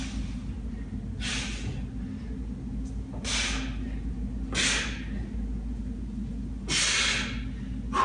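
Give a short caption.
A man breathing hard under exertion during a kettlebell Turkish get-up.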